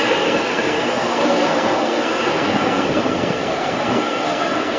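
Train running along the track: a steady rolling noise with a few faint held high tones, growing slightly quieter near the end.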